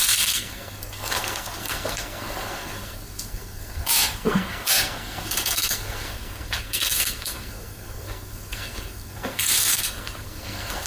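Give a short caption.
Wrench tightening cylinder head bolts on a diesel engine block: loud, sharp clicks, often two close together, as a bolt reaches its set torque. Quieter ratcheting and metal clinks come between them.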